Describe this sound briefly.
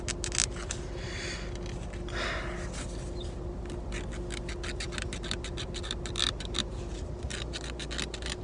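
Scratch-off lottery tickets being scratched: quick, fairly quiet rasping strokes in runs.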